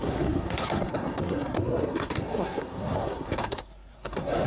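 Skateboard wheels rolling on ramp and pavement, with repeated sharp clacks of boards and trucks hitting and landing.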